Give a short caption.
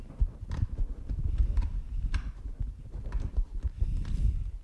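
A precision screwdriver working screws out of the plastic shell of a wireless mouse.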